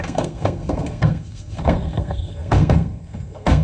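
A few sharp knocks and clatters, the loudest two near the end, as the hinged plastic top panel of a washing machine is handled. A nylon raincoat rustles close to the microphone between them.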